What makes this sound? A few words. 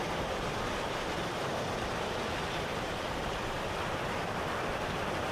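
crayon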